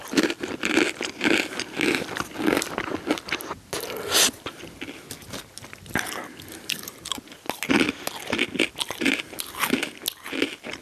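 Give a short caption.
Hard pretzels crunched and chewed close to the microphone, with many sharp cracks.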